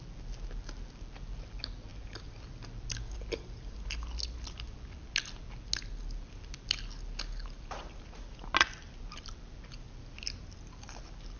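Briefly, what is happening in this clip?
Close-miked mouth sounds of a person chewing sauce-covered fried chicken wings: quiet, steady chewing with scattered soft crunches and wet clicks.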